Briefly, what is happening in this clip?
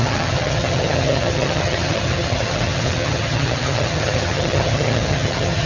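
Decorative rock waterfall splashing into its basin: a steady, even rush of falling water.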